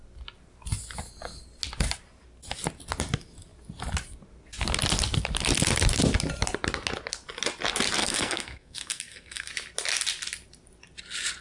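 Thin plastic piping bag crinkling and rustling as it is handled, in a run of irregular bursts, the longest and loudest about four and a half to six and a half seconds in.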